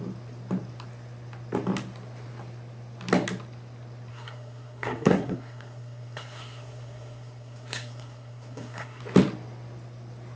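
Plastic toy train track pieces knocking and clicking as they are handled and fitted together on a wooden table: about eight irregular knocks a second or two apart, the sharpest near the end. A steady low hum underneath.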